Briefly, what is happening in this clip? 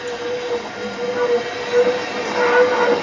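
Narrow-gauge steam train drawing slowly into a station, its running gear and carriages rattling and getting louder as it approaches, over a steady, slightly wavering whine.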